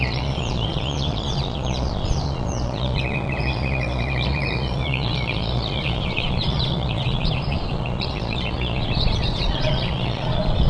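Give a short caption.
A dense chorus of small birds chirping and chattering, with many rapid high notes overlapping.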